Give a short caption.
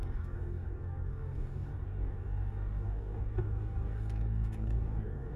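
Car engine and road noise heard from inside the cabin while driving.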